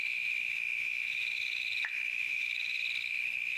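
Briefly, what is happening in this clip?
Night insect chorus: a steady, unbroken high trill.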